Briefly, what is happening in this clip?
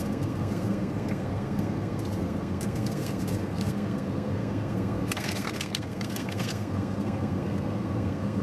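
Steady hum of a parked vehicle's running engine and air-conditioning fan inside the cab, with a person eating a burrito over it. Brief crinkling rustles come a few times.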